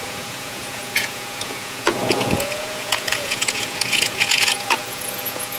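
New Oregon saw chain being pulled out of its packaging: a run of light metallic clicks and jingles from the chain links, starting about one and a half seconds in and loudest near the end.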